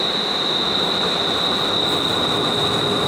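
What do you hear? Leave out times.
A freight train of car-transporter wagons, hauled by ÖBB class 1142 and 1116 electric locomotives, passes close by. A steady high wheel squeal comes first.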